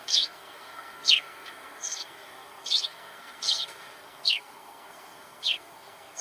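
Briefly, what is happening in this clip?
Sparrows chirping.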